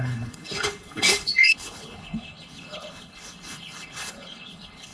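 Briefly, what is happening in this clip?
Chickens clucking.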